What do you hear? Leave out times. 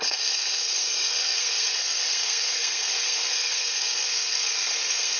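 Plasma cutter cutting through a steel wheel rim: a loud, steady hiss of the arc and air.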